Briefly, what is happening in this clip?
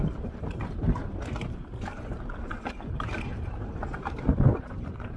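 Wind buffeting an action camera's microphone, with the rattle and irregular knocks of a mountain bike rolling fast over rough dirt singletrack.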